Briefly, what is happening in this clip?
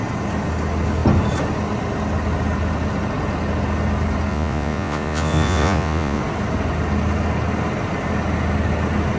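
Tractor engine running steadily under load.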